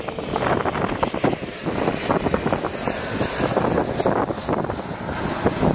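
Small business jet passing low overhead on final approach to land, its engines heard as a steady jet rush, mixed with gusty wind buffeting the microphone.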